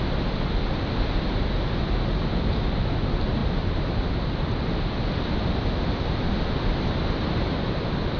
朗島村, Ponso no Tao - Inside the cave
Inside the cave, Sound of the waves, Aboriginal rally venue
Taitung County, Taiwan, 29 October 2014, 10:03